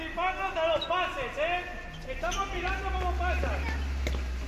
Colonia Juan XXIII, Alicante, Spain - (06 BI) School Playground
Binaural recording of a school playground at Colonia San Juan XXIII.
Recorded with Soundman OKM on Zoom H2n.
Comunitat Valenciana, España, November 2016